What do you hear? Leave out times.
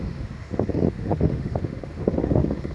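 Wind buffeting the phone's microphone in irregular gusts.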